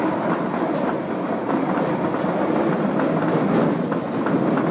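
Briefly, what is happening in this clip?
Osaka Metro Tanimachi Line subway train running at speed: a steady rumble of wheels on rail, with rapid clicks as the wheels pass over rail joints.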